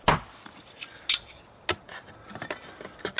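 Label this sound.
axe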